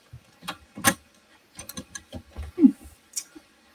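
Scattered light clicks and taps of craft tools and supplies being moved about on a work table.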